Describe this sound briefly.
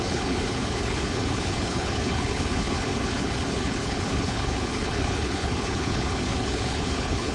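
Blower-fed gas burner firing a long open flame, with a steady jet-like rushing noise.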